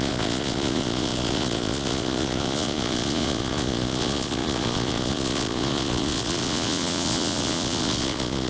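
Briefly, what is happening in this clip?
Daytime fireworks.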